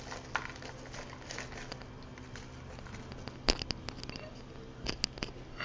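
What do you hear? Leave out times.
Black plastic nursery bag crinkling and rustling as a peace lily is worked out of it, with scattered sharp clicks and taps.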